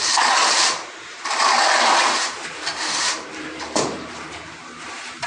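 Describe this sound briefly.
A long metal screed bar dragged back and forth over damp cement-sand mortar to level a subfloor.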